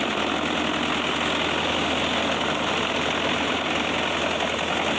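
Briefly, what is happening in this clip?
Pezzolato PTH 900 tracked drum wood chipper working under load, its IVECO six-cylinder diesel running steadily while the feed chain draws pine logs into the toothed drum and shreds them into chips.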